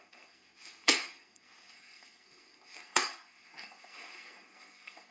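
Two darts thudding into a dartboard, two sharp hits about two seconds apart, with a few faint knocks in between.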